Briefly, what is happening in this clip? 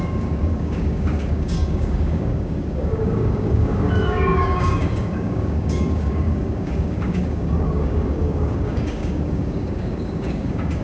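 1947 St. Louis Car Company PCC streetcar running along the track, heard inside the car: a steady low rumble of wheels and running gear, with scattered clicks over the rail joints.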